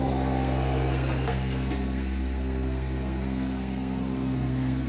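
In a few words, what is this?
lawn mower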